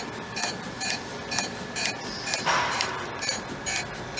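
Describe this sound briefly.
Surface grinder running, its wheel grinding a steel block with the table fed too fast in the X axis.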